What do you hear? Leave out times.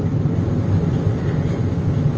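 Home heating system running: a steady low hum and rush with no clear breaks.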